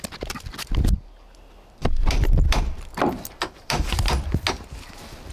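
Steel pry bar levering at deck boards and framing from underneath: irregular knocks, clunks and scraping of metal on wood, with heavier thumps about half a second in and through the middle as a deck board is forced up.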